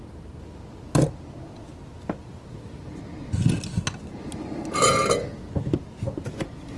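Handling noise from small metal hand tools on a workbench. There is one sharp click about half a second in, then scattered clicks and clinks and a short rustling burst about four and a half seconds in, as the tweezers and soldering tools are put down and moved about.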